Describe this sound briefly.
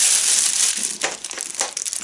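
Grey plastic postal mailer bag crinkling and rustling as it is handled and opened.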